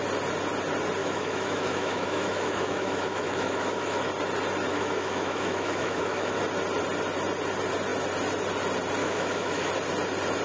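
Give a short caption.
Truck-mounted borewell drilling rig running steadily while it drills, a loud continuous engine drone.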